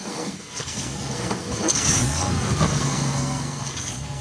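Vehicle engine catching on a push start as the clutch is popped. Its pitch rises for about a second, then it keeps running steadily.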